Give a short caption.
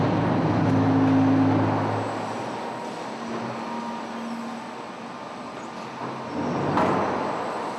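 Handling machinery of a concrete block plant at work.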